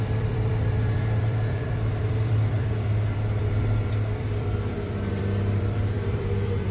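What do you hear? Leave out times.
Tractor engine running steadily while the tractor is driven, heard from inside the cab as a low, even hum.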